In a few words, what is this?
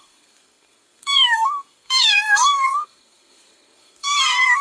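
cat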